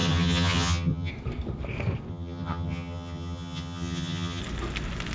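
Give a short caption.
Battered crappie fillets frying in hot oil in a pan.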